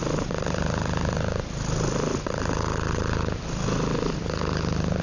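Domestic cat purring close up, a fast steady rumble that swells and softens in turn, about every two seconds, with each breath in and out.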